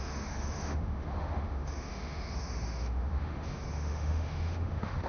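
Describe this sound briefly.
Aerosol spray-paint can hissing in three bursts.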